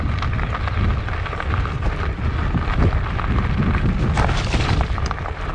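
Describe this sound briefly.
Fat-bike tyres rolling over a gravel track, with a steady low rumble and many small knocks as the bike jolts over stones, and wind buffeting the handlebar-mounted camera.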